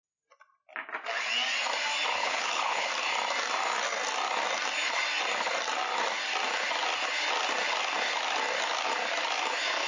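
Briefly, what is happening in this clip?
Electric hand mixer beating an egg into creamed butter and sugar in a glass bowl.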